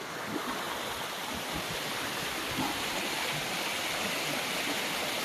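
Steady rush of flowing water from a mountain stream.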